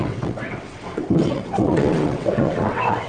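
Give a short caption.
Dishes being washed by hand in a kitchen sink: water running from the tap, with a few irregular clinks and knocks of bowls and plates being scrubbed and set down.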